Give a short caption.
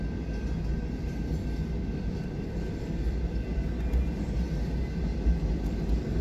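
Freight train rolling through a grade crossing.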